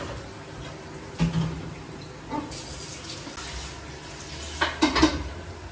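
Steady rushing of running tap water in a kitchen, with a few knocks and clinks of kitchenware about a second in and again around four and a half seconds in.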